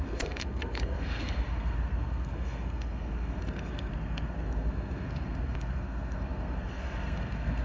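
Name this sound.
freight train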